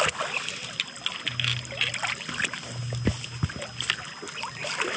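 Reservoir water splashing and trickling against a stone riprap bank, with many small clicks and ticks. A low hum runs for a couple of seconds in the middle.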